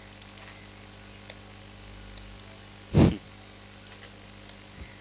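Scattered computer keyboard and mouse clicks over a steady low electrical hum, with one short, louder low sound about three seconds in.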